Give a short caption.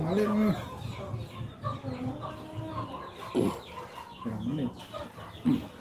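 Chickens clucking in short calls, with a few sharp plastic clicks from loose model railway track pieces being handled.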